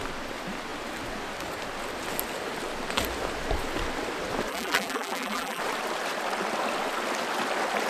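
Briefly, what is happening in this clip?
Running creek water.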